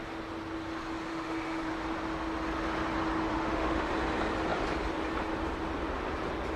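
Boeing 767-300ER's twin turbofan engines during the landing rollout: a steady rushing jet noise with a held hum, swelling around the middle as the airliner decelerates down the runway.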